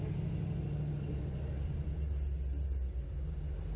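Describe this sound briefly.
Off-road vehicle's engine running at low speed, its rumble swelling and easing as the throttle changes.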